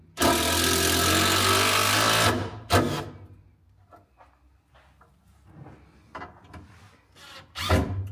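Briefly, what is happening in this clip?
Cordless drill driving wood screws down through 2x4 braces into the frame below.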